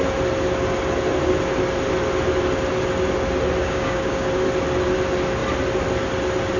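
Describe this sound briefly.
Hyd-Mech S-20A miter horizontal band saw running after being switched on: a steady machine hum with a constant whine, and the head's hydraulics working as it rises and swings to a miter angle.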